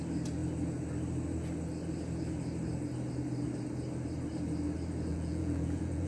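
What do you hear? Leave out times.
A steady low machine hum running evenly, with crickets chirping in a regular rhythm over it and a few faint clicks.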